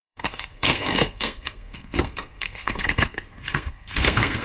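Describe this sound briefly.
Sheet face mask sachet being torn open and crinkled by hand.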